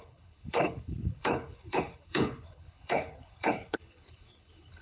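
About eight sharp knocks, half a second to a second apart, as a narrowboat's stiff weed hatch fastening is struck to work it loose. They stop about four seconds in.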